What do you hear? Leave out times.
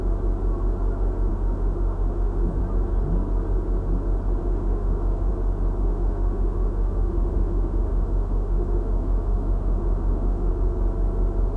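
An engine idling steadily: a low drone with a fast, even pulse and steady tones above it.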